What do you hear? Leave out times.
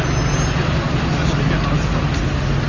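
City street traffic with a double-decker bus running close by, its engine a steady low drone, over a haze of street noise.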